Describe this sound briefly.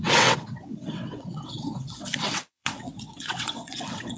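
Dogs sniffing and snuffling hard into a field-mouse burrow, with dry straw and soil rustling and scratching under their noses and paws.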